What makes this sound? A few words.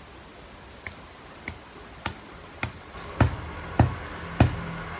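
garden tool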